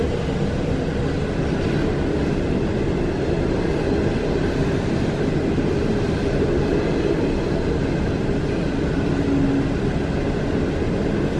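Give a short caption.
A freight train's wagons passing close by: a steady rumble and rattle of steel wheels on the rails, heard from inside a stationary passenger carriage.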